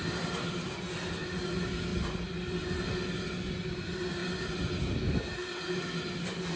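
Container freight train's wagons rolling past close by: a steady rush of steel wheels on rail with a constant hum running through it, and a louder rumble for a moment about four and a half seconds in.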